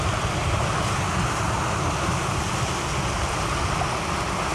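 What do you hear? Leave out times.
Wind rumbling steadily on the microphone over surf washing and breaking against the rocks of a stone jetty.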